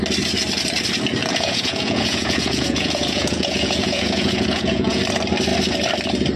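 A small engine idling steadily nearby.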